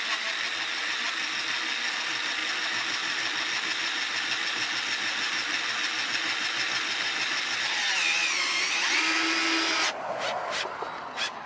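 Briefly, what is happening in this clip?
Cordless drill running steadily with its bit against a corrugated steel roof panel.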